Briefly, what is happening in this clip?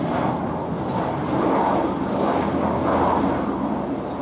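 A military transport plane's propeller engines droning at a distance.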